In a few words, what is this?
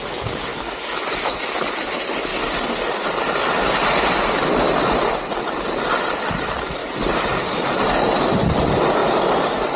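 skis on snow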